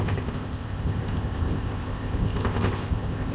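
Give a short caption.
Cabin noise inside a moving city town bus: steady engine and road rumble.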